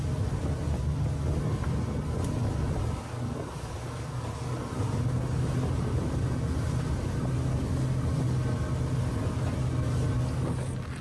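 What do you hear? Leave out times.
Twin Yamaha 200 hp outboard engines running at cruising speed, about 4,500 rpm, a loud, steady engine drone.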